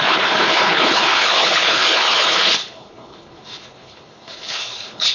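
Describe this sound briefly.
Steady hissing rush of a heat tool playing on the dented sheet-metal bed.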